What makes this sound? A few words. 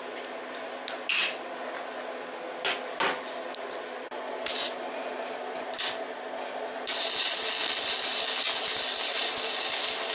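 arc welder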